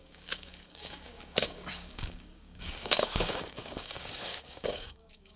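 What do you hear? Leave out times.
Plastic bag and bubble wrap crinkling and rustling as packaging is pulled off a boxed set-top box and its cardboard box is handled and opened, with scattered sharp clicks and knocks.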